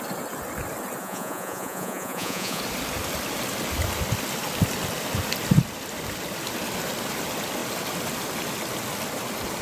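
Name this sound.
stream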